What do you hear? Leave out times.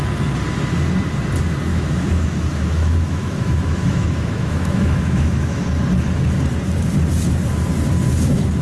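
Tatra T3 tram running, heard from inside the passenger cabin: a steady rumble of wheels on rails and running gear.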